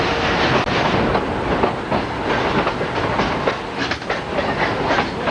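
Narrow gauge train cars rolling along the track, a steady rumble with wheels clicking over rail joints and switches, the clicks more frequent in the second half.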